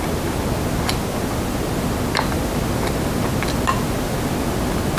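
A few small, sharp clicks of plastic and metal parts as a Powerball gyro's casing and screws are handled with a small screwdriver, over low room hiss. The two loudest clicks come about a second and a half apart, in the middle of the stretch.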